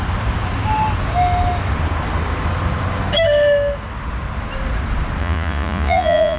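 Pan flute played through a small amplifier: a few separate held notes, two of them blown sharply about three and six seconds in, over a steady low traffic rumble.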